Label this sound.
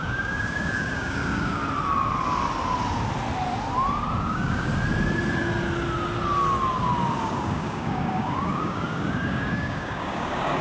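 siren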